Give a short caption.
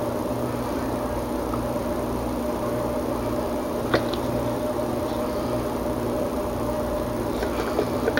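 A steady low hum throughout, with a few scattered light clicks and taps from a spatula working soft soap batter in a loaf mold.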